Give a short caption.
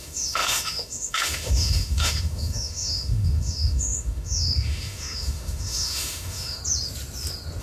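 Small birds chirping over and over in short high notes, over irregular knocks and scrapes of a long-handled hoe chopping at weeds and soil.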